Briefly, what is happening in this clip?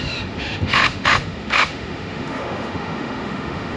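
Cordless drill driving wood screws into a 2x2 frame.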